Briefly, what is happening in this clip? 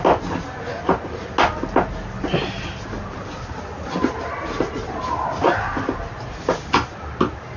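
Scattered clicks and knocks of plastic and metal parts being handled inside an opened-up washing machine, while its hoses are worked loose.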